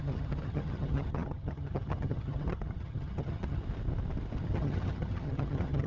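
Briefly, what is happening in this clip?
Steady wind rushing over the camera microphone of a 2016 Honda CB500X motorcycle at freeway speed, with a low road and engine rumble underneath.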